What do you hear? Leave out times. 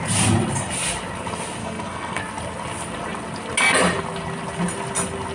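Kitchen dishes and utensils clattering: a few light clinks and knocks.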